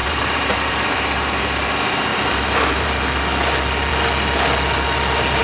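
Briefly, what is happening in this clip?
Four-wheel-drive vibratory roller running, its engine holding a steady hum while a deeper rumble cuts out and returns several times.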